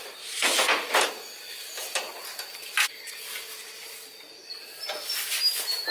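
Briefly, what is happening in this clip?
Knocks and clunks of an air-conditioner outdoor unit's casing panel being handled and fitted back over the unit.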